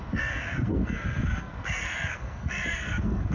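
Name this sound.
bird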